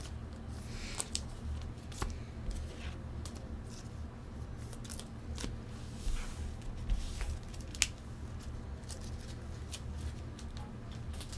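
Trading cards and plastic sleeves being handled at a table: scattered light clicks and a few brief rustles, over a steady low hum.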